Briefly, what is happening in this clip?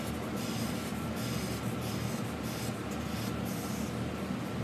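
Felt-tip marker scratching on paper in rapid back-and-forth colouring strokes, over a steady low hum.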